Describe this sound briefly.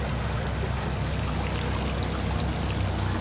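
Boat's outboard motor running at low speed, a steady low hum, with water sloshing along the hull.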